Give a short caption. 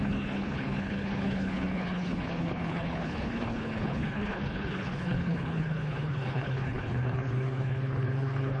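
Snowmobile engine running steadily under way.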